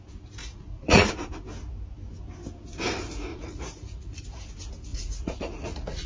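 A French bulldog puppy grunting and breathing noisily, with a short yap just before a second in, over quick clicks of its claws on a wooden floor.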